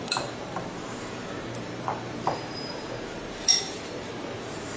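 A few sharp clinks with a brief ring as a hand knocks against a glass mixing bowl while potato pakora batter is worked by hand. The loudest clink comes about two-thirds of the way through.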